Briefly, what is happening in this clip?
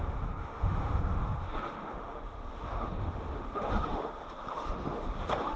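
Paddle strokes splashing and surf washing around an inflatable kayak as it is paddled in through breaking waves, with wind buffeting the microphone.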